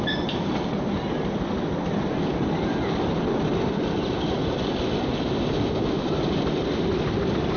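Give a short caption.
Steam-hauled 10¼-inch gauge miniature railway train rolling along, its passenger coaches' wheels clacking over the rail joints in a steady run.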